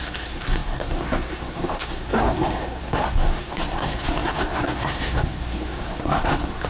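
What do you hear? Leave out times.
Panini Mosaic football card boxes and foil packs being torn open by hand: cardboard tearing and pack wrappers crinkling, in irregular rustles and sharp snaps.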